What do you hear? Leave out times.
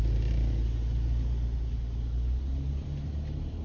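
A car pulling away, heard from inside the cabin.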